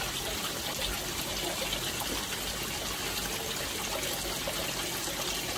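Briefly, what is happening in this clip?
Steady trickle of water in a koi pond.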